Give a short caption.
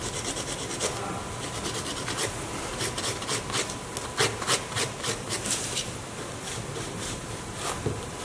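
Hand nail file rasping back and forth over a UV gel nail in quick, faint strokes, filing down the gel.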